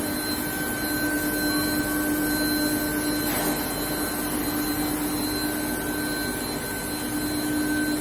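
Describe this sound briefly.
Induction quenching and tempering line for rolled steel bars running: a steady electrical hum with higher whining tones over a constant rushing machine noise.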